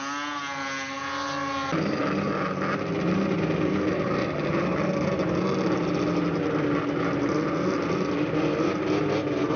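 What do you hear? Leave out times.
Racing snowmobile engines running at high revs as the sleds skim across open water, their pitch wavering and gliding up and down through the turns.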